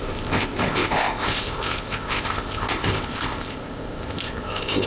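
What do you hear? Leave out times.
A person crunching and chewing mouthfuls of Apple Cinnamon Cheerios, with a metal spoon clinking and scraping in a plastic bowl in irregular, scattered clicks.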